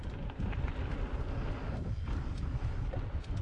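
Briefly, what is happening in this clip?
Mountain bike descending a dirt flow trail: steady tyre and wind noise with a heavy rumble, broken by frequent clicks and knocks from the bike over bumps.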